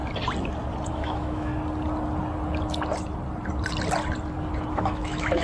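Pool water lapping and trickling softly against an inflatable float, with scattered small clicks and a steady low hum.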